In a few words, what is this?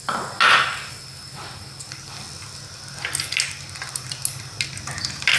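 frying pan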